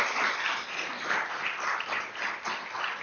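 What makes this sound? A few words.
applause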